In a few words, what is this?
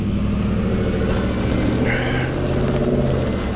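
car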